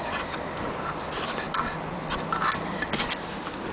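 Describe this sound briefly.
Irregular light clicks and taps of hand and camera handling around a small metal sewing machine, scattered unevenly over a faint steady hiss.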